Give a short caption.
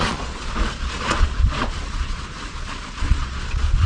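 Wind buffeting the microphone with a low rumble, over a few faint scrubbing and splashing sounds from a motorcycle being hand-washed with soapy water.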